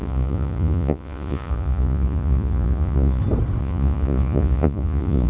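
Wind rushing over the microphone while travelling along a street, with a steady low rumble and uneven gusts.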